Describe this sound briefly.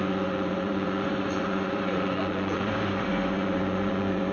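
Extrusion blow molding machine running while the HDPE parison is extruded: a steady hum with several tones from its motors and hydraulics.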